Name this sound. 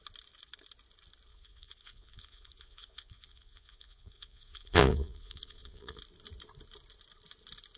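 speargun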